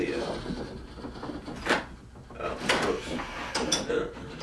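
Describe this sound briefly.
Motor-driven rotating arm loaded with dumbbell weights, running with a continuous mechanical rattle of rapid clicks.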